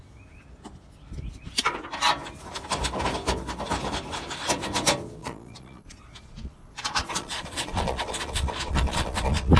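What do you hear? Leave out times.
Sheet-metal grill parts being handled and fitted together: rubbing and scraping with scattered clicks and knocks, and two longer stretches of dense rapid clicking and rasping later on.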